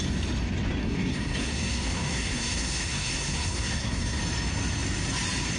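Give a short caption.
Freight train cars rolling past: a steady rumble of steel wheels on rail.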